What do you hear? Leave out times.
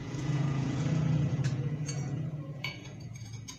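Light metallic clinks of automatic transmission parts being handled, a steel clutch drum turned and set down.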